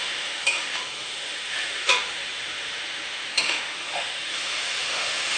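Soya chunks and potatoes sizzling in oil and masala in a kadai on high flame, stirred with a metal spatula that scrapes and clicks against the pan a few times.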